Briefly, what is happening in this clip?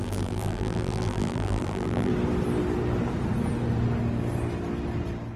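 Road traffic: cars and a pickup truck driving past, engines running with a steady low hum under tyre and road noise, with a few faint high chirps.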